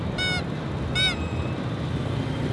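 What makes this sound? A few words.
traffic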